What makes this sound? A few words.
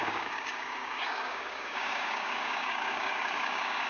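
garbage truck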